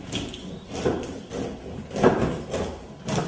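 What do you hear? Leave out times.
Knife sawing through a hard, days-old loaf of bread on a wooden cutting board: several irregular rasping strokes.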